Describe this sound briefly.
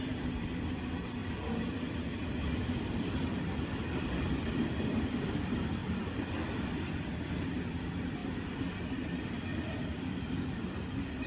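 Container freight train's wagons rolling past on the rails.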